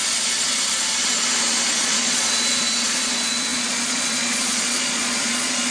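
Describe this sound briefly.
Chiron FZ08S four-axis vertical machining center running: a steady low hum under a broad hiss, with a faint high whine that comes and goes.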